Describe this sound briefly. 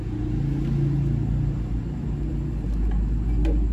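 Angle bar bending machine running with a low, steady rumble.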